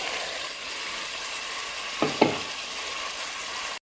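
Split chickpeas (chana dal) added to a pan of oil-separated onion and spice masala, sizzling steadily in the hot oil. Two sharp knocks come a little past halfway, and the sound cuts off suddenly just before the end.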